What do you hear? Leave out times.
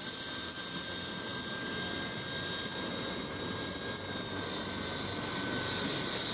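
Helicopter's turbine engines running on the ground with the main rotor turning, a steady rotor noise under a constant high turbine whine.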